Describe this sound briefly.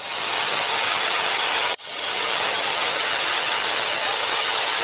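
DeWALT DWE7485 jobsite table saw running with a dust-extraction hose on its blade guard, ripping scrap-wood boards.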